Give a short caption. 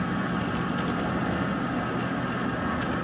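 Small ride-on scale locomotive running along its track: a steady engine hum, with scattered clicks and rattles from the wheels on the rails.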